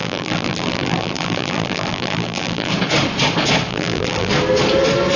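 Steam locomotive chuffing steadily at about five beats a second. About three and a half seconds in, a whistle sounding several notes at once starts and holds.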